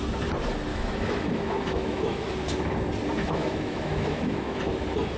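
Rotary cup filling machine running: a steady mechanical hum with repeated sharp clacks as the turntable indexes and cups are pushed onto the plastic modular conveyor.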